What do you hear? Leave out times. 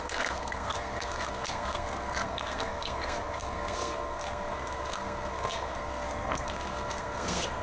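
Close-miked chewing and wet mouth sounds of someone eating rice and chicken curry by hand: scattered smacks and clicks.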